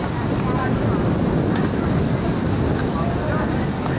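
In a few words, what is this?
voices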